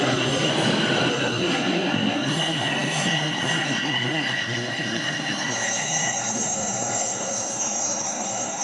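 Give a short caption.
A Toronto Rocket subway train braking into a station. The rumble of its wheels on the rails gives way to a propulsion whine sliding down in pitch as it slows to a stop.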